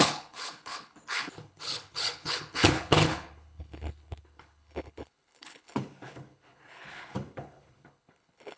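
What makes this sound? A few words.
cordless drill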